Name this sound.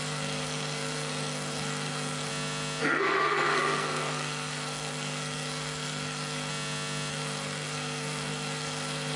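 mains hum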